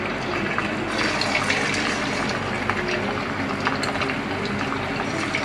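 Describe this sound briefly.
Coated chicken wings frying in hot oil in a pan: a steady sizzle with small crackles, swelling a few times as more pieces are laid into the oil.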